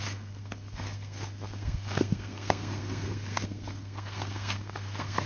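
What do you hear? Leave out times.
Fingertip pushing a button along a maze under a clear vinyl sheet on a fabric quiet-book page: faint, irregular plastic crinkles and clicks, over a steady low hum.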